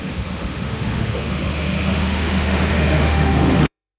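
Steady outdoor rumble and hiss, slowly growing louder, broken off near the end by about half a second of dead silence at a cut.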